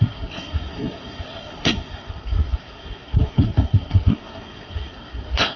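Plastic snap-fit clips of a laptop's bottom cover clicking loose as it is pried off by hand: two sharp clicks, about two seconds in and near the end, with dull handling thumps between them.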